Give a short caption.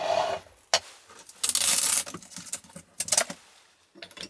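Irregular handling sounds.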